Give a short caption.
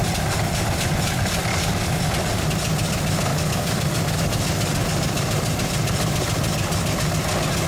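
Veteran Cadillac's engine running steadily as the car drives along, heard from on board, its tone changing abruptly at several cuts between clips.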